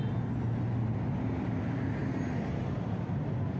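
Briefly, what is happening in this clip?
Heavy street traffic: bus and other vehicle engines running and idling close by in a steady rumble.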